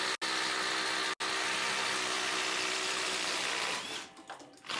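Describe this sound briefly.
Hercules 20V brushless 1/4-inch impact driver boring a 7/8-inch spade bit through a wooden board, running steadily under load.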